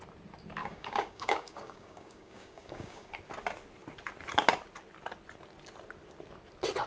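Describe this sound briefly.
Dog biting and chewing at a rubber treat-dispensing toy to get the treats out: irregular crunching and clicking chews.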